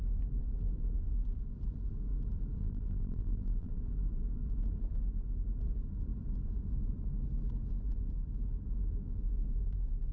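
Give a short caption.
Steady low rumble of a car driving on city streets: the filming car's own tyre and engine noise.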